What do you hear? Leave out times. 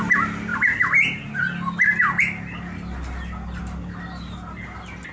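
Pitohui (cucak emas papua) calling from its cage in rapid runs of short, loud, squawky notes.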